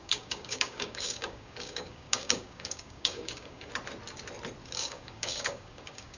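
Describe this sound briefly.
Hand ratchet clicking in short, irregular runs as a socket snugs down the rocker assembly bolts before they are torqued.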